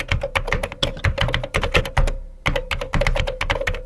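Computer keyboard typing: a quick, irregular run of key clicks, a brief pause about halfway, then another run, over a faint steady tone.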